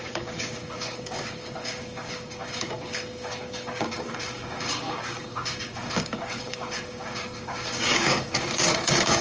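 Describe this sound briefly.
Steady faint hum with a few scattered light clicks.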